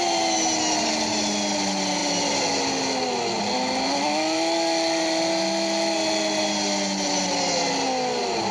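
CFMoto UForce 600 side-by-side's engine running at road speed. Its pitch dips and climbs again about a third of the way in, then falls away near the end as the machine slows and settles to a steady idle.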